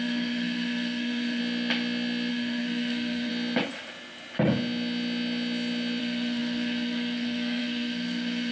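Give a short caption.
A Univox U-1226 tube guitar amp hums loudly through its speaker, a steady buzzing hum made of many tones.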